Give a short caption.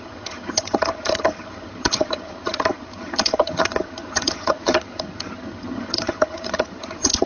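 Small neodymium cube magnets clicking as they snap onto a steel screwdriver tip and are pushed into the pockets of a 3D-printed plastic bowl array. A faint, irregular run of light clicks.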